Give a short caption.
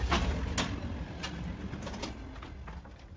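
Low rumble of a moving passenger train heard from inside the carriages.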